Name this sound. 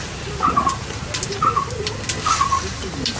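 bird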